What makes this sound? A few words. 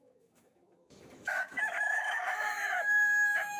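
rooster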